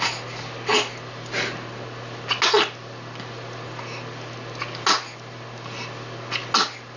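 Newborn baby sneezing over and over: about six small, sharp sneezes a second or two apart.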